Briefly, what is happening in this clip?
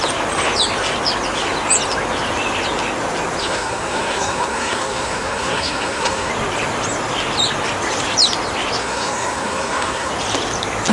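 A flock of small birds perched on a yacht's mast and rigging, chirping and twittering: many short, high, overlapping calls over a steady background hiss.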